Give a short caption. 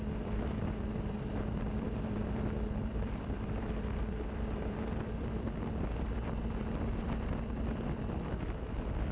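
Off-road vehicle engine running at a steady cruising speed, its pitch holding nearly level, over a constant rush of wind on the microphone and rumble from the dirt trail.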